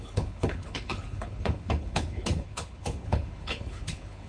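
Two cleavers chopping cooked poultry on thick round wooden chopping blocks, about four or five sharp chops a second, each with a dull thud of the block under it.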